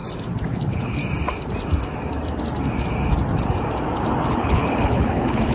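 Hummingbirds giving many rapid, dry chip calls, heard as a quick run of faint sharp ticks throughout, over a low steady background rumble.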